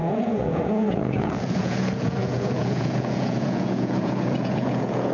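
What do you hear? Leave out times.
WRC Rally1 cars' 1.6-litre turbocharged four-cylinder engines running hard on a gravel stage, revs rising and falling with the gear changes.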